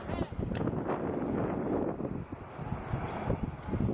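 Strong gusty wind buffeting the microphone.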